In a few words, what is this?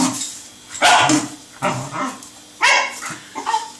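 dog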